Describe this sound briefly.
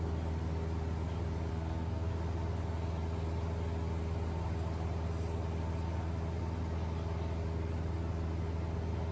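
Single-engine propeller airplane's piston engine and propeller droning steadily in cruise, heard from inside the cockpit as a loud, even low hum.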